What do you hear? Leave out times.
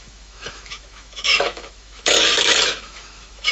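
A cat knocks a stainless steel bowl about on a wooden floor: about a dozen short clatters and scrapes at irregular intervals.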